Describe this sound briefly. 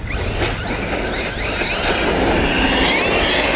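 Arrma Kraton 6S RC monster truck's brushless motor whining in repeated runs as it accelerates and slows, its pitch rising and falling with each burst of throttle.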